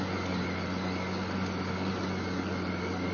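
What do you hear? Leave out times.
EGO 21-inch cordless electric self-propelled lawn mower running while cutting grass: a steady electric motor and blade hum over a rush of cut grass.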